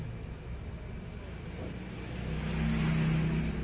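A steady low mechanical hum with a hiss, swelling louder about two and a half seconds in.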